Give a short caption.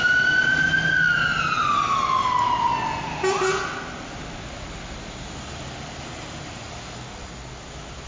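Fire engine pulling out on a call: its engine noise builds.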